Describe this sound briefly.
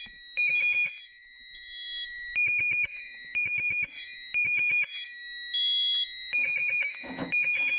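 Several fire alarm horns and horn/strobes sounding together in a system-wide alarm set off by a duct smoke detector.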